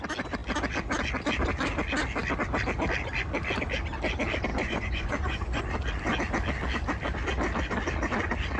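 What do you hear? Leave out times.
A flock of mallard ducks quacking, many calls overlapping in a dense, continuous chorus.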